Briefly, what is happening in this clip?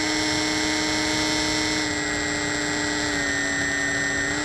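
Brushless electric motor and propeller of a Bixler 3 foam RC plane whining steadily in flight, heard through the onboard camera, its pitch stepping up and down a few times with the throttle.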